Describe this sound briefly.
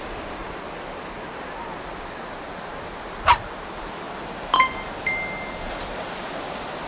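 Steady wash of ocean surf on a sandy beach.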